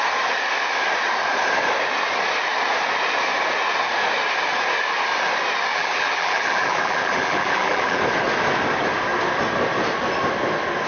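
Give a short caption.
Passenger train passing through a station at speed: a loud, steady rush of wheels on rail with a faint high whine.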